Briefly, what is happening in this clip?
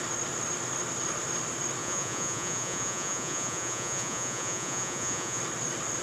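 Steady high-pitched insect chorus, one unbroken trill that holds the same pitch throughout.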